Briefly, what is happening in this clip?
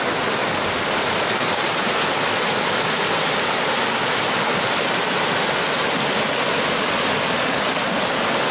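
Mountain stream rushing over rocks: a steady, even wash of flowing water.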